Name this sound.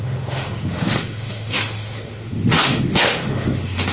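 plastic bag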